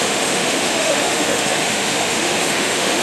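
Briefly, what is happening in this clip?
Steady, even crowd noise in a sports hall, with no single voice or sound standing out.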